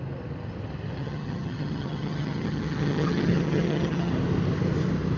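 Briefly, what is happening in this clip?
Road traffic passing.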